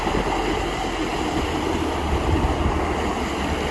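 Fishing boat's engine running steadily as the boat passes close at speed, with the rush of its bow wave and wake.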